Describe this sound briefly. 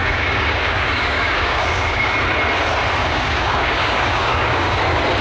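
Airbus A330's twin jet engines running at high power as it rolls down the runway: a loud, steady rushing noise with a faint high whine held throughout.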